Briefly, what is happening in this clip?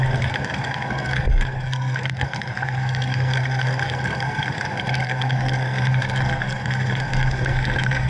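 Underwater ambience picked up by a submerged camera: a steady hiss with a low hum that keeps cutting in and out.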